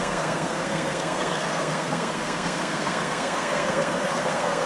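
Small stream flowing: a steady, even rush of water, with a faint steady hum underneath.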